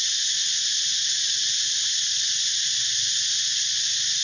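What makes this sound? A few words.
insects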